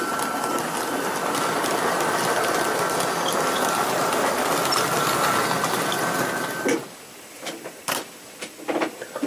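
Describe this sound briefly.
OO-gauge model train running on sectional track: a small electric motor whirring with a thin steady whine over the clatter of wheels on rail.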